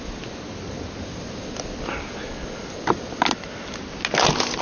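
Thin plastic water bottle being handled and set down: a few sharp crackles and taps starting about three seconds in, the loudest just after four seconds.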